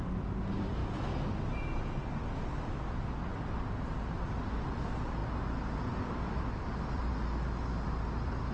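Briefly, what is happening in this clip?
Steady city traffic noise, a dense low rumble with no breaks, from the roads on and beneath the elevated decks.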